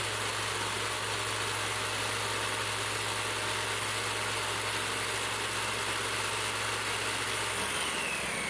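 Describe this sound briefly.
Black & Decker corded jigsaw running off a small Harbor Freight Tailgator generator, with the generator's engine running under the load.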